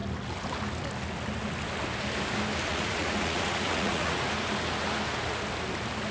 Soundscapes > Nature
Playa Mauá Montevideo
People, waves and seagulls at the Maua beach of Montevideo, Uruguay.
ambient, america, beach, field-recording, montevideo, water